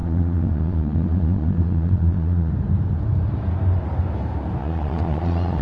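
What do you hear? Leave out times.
Car engine drone and road rumble heard from inside the cabin while driving.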